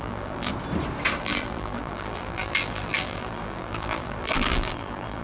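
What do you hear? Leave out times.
A bunch of keys jingling in scattered light clinks.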